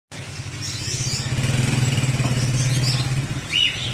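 A motorcycle engine running as it passes, its steady hum growing louder and then dropping away near the end. A short bird chirp just before the end.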